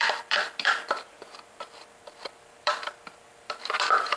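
A spoon scraping the last of a soft dessert out of a small plastic pot, in short scrapes: a quick run of them at first, then one about three seconds in and another near the end.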